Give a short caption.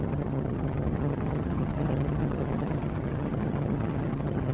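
Single-engine light aircraft's engine and propeller running steadily while taxiing, heard from a camera mounted outside on the airframe with wind on the microphone.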